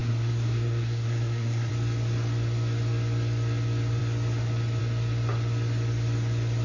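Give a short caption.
A steady low hum with several steady higher tones above it, unchanging throughout, with a few faint light knocks.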